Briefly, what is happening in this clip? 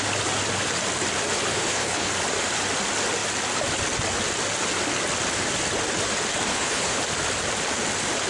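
Creek water running steadily, an even rushing hiss with no break, and a couple of soft low bumps.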